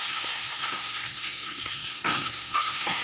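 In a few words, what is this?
frying onions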